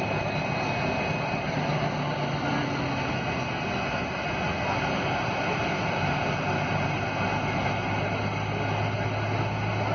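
Scania DC13 440 hp inline-six diesel of a Scania K440IB double-decker coach running at low road speed, heard from inside the upper-deck cabin. A low engine hum that shifts in pitch lies under steady road and body noise.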